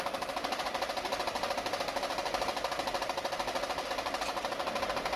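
Marching band snare drums in a sustained rapid roll, an even, fast pulse of many strokes a second.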